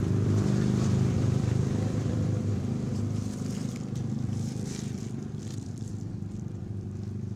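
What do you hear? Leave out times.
Engine and road noise of a moving motor vehicle, heard from on board.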